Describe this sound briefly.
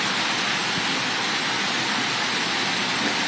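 Heavy rain pouring down on trees, a steady even hiss.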